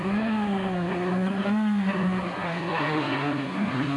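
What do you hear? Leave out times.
Rally car engines revving hard and dropping back again and again, the pitch rising and breaking at each gear change as the cars brake and accelerate through a tight chicane, with tyre squeal.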